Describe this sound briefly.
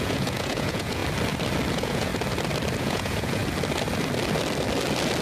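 Helicopter engine and rotor noise mixed with wind rushing past an open cabin window, loud and steady throughout.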